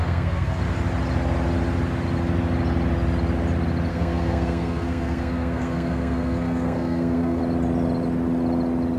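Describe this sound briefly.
Cessna 172 Skyhawk's piston engine and propeller droning in flight, a steady pitched hum that grows gradually louder as the plane approaches.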